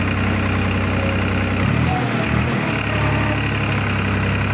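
New Holland 3600-2 tractor's diesel engine idling steadily, its low note wavering briefly about two seconds in.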